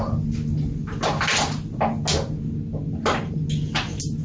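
Plastic water bottle crackling and clicking in the hands as it is handled and tipped up to drink: a short hiss at the start, then about half a dozen sharp crackles, the loudest about a second in, over a low steady hum.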